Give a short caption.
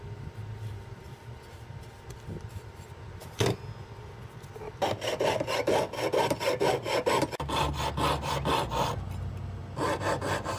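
Jeweller's piercing saw cutting through a scribed metal plate on a wooden bench pin: fast, even back-and-forth strokes in two long runs with a quieter pause between them, and a single sharp click in the pause.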